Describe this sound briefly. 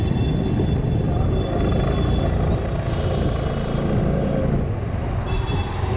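Steady riding noise from a scooter moving through city traffic: engine and tyre drone with low wind rumble on the microphone and passing auto-rickshaws and cars.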